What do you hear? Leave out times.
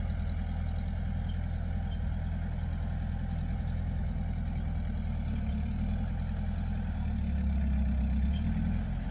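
Mini bulldozer's diesel engine running steadily under work.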